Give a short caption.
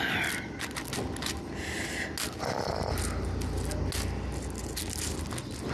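Plastic toy dinosaurs moved by hand over gravel, with a few short scraping and rustling noises and scattered clicks.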